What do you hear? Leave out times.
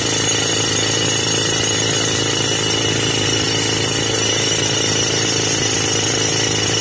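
Hand-held pneumatic rock drill hammering its drill steel into rock, running steadily and loudly without a break.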